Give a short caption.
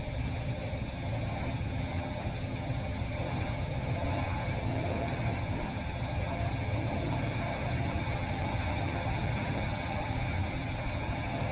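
Magnix magni500 all-electric motor driving the propeller of a DHC-2 Beaver floatplane as it moves on the water: a steady hum with several held tones over a heavy low rumble.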